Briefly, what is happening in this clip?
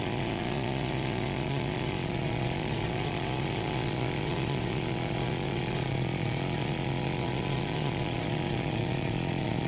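Holzfforma G660 two-stroke chainsaw engine running steadily under load, driving a Lewis capstan winch that is pulling a stuck snowmobile out by rope and chain.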